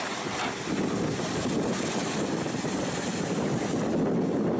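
Amphibious bus driving down a ramp into the water, its hull pushing up a steady rush of splashing water.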